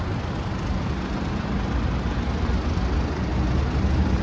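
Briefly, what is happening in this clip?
City street traffic: a steady low rumble of passing vehicles.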